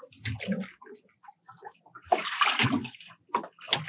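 Lake water lapping and splashing against the side of an aluminum rowboat, with scattered light knocks from a sensor cable being paid out hand over hand over the gunwale. The splashing is densest a little past halfway through.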